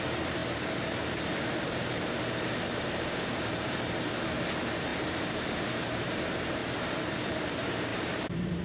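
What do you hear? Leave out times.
Jeep 4.6-litre stroker inline-six running on an engine dyno.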